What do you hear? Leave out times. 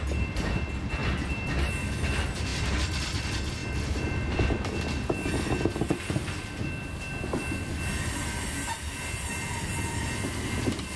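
Covered hopper cars of a long grain train rolling past at close range: steady rumble of steel wheels on rail with clatter over the rail joints, and a thin, steady high-pitched wheel squeal.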